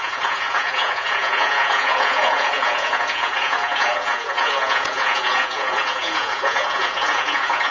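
Audience applauding steadily, with one sharp click a little past halfway.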